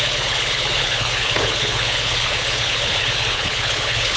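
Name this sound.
motorcycle engine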